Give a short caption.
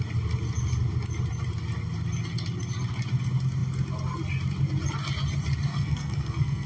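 Interior of a 2014 New Flyer XN40 natural-gas city bus on the move: a steady low drone from its Cummins Westport L9N engine and the road.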